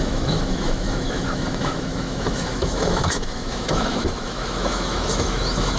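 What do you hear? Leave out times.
Car cabin noise while driving slowly: a steady low rumble of engine and tyres.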